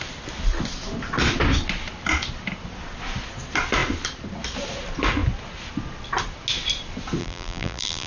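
A person climbing out through a window: rustling clothes and irregular soft knocks and scrapes against the window frame and sill, with a sharp click about eight seconds in.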